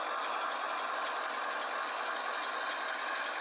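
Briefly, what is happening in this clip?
HO scale model diesel locomotive running along the track, a steady mechanical rattle of its motor, gears and wheels on the rails.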